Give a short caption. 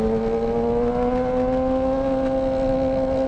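Yamaha R6 599 cc inline-four engine breathing through an Austin Racing exhaust, heard from the rider's seat on the move.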